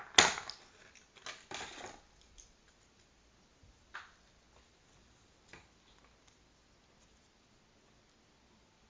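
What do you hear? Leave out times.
Action-figure packaging being torn and crinkled open by hand.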